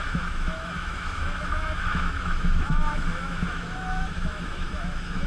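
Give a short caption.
Skis sliding over snow, a steady hiss throughout, with wind rumbling on the microphone. Short, faint voice sounds come through now and then.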